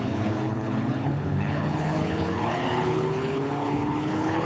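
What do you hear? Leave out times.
Several front-wheel-drive stock cars racing, their engines revving at once, with many engine notes rising and falling over one another.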